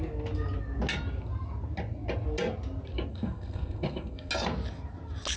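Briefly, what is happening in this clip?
A screwdriver and metal parts clicking, tapping and scraping against the sheet-metal chassis of an opened microwave oven beside the magnetron, with irregular sharp clicks and knocks over a steady low hum.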